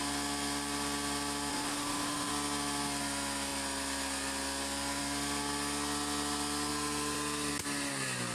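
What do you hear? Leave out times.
Hero Glamour motorcycle's single-cylinder engine held at raised revs, its exhaust blowing into a large balloon fitted over the silencer.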